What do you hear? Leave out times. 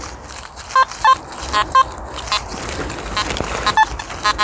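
Nokta Makro Simplex metal detector beeping through its built-in speaker as the coil is swept over the ground, with a dozen or so short, irregular blips. They are its responses to the slag and iron-working debris in the soil, which make good signals hard to pick out.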